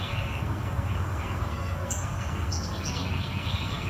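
A small songbird singing: a single high note about two seconds in, then a quick phrase of stepped high notes, over a steady low outdoor rumble.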